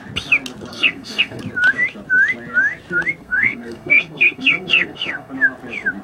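A rapid string of short whistled chirps, about three a second, some sliding down in pitch and some sliding up, with a fainter low sound underneath.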